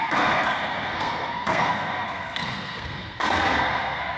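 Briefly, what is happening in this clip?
Racquetball rally.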